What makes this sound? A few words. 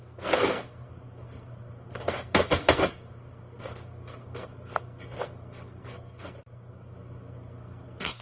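welder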